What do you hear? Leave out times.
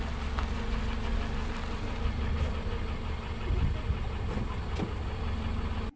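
A vehicle engine running steadily.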